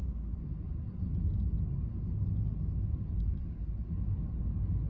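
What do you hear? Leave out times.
A car driving along the road: a steady low rumble of engine and tyre noise that swells a little at times.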